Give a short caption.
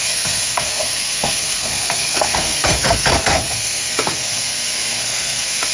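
Diced ham and onion sizzling in a hot pan, with a utensil clicking and scraping against the pan as the food is stirred.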